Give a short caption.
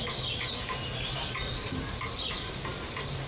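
Crickets chirping steadily in a chorus of many small, irregular clicks.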